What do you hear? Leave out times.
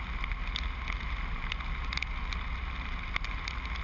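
Truck driving at steady speed: a continuous low rumble of engine and road noise with no changes, and a few faint ticks.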